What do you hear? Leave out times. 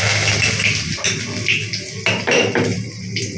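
Cumin seeds and asafoetida (hing) sizzling in hot oil in a kadai as a faint hiss.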